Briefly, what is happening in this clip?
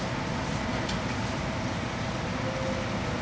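Seibu 2000 series electric train standing still, heard from the cab: a steady hum from its air conditioning and onboard electrical equipment.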